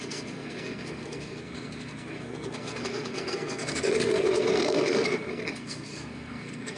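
Black embossing pen tip scratching and rubbing on textured watercolor paper while coloring in a butterfly's body, faint, with a louder stretch of about a second past the middle.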